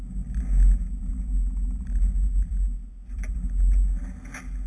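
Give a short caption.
BMW X1 xDrive18d, a four-cylinder diesel SUV, driving off-road over snow, heard from a camera on the outside of the car: a low rumble from engine and tyres that swells and fades, with scattered clicks and knocks.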